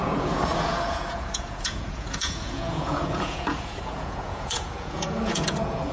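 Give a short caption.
Irregular sharp metal clicks and taps, about ten in all, as a metal hex key is fitted to screws and turns them loose inside an aluminium carriage frame.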